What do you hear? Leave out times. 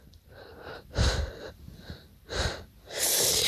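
A person's breathing close to the microphone.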